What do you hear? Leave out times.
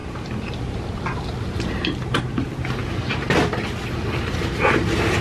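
Close-miked eating: chewing tacos, with scattered clicks, crackles and rustles from handling food and paper wrappers.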